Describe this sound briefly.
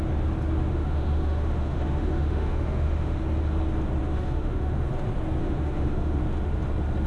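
Heavy rigid truck's diesel engine and tyres heard from inside the cab while cruising at a steady freeway speed: a steady low drone with a constant hum above it.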